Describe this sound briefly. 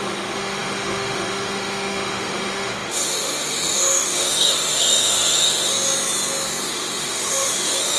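Work train rolling slowly on the track: a steady engine hum under two long stretches of high hissing, scraping noise.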